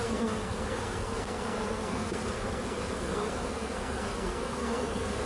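Honeybees buzzing steadily around an opened hive, many of them in the air as the colony is disturbed.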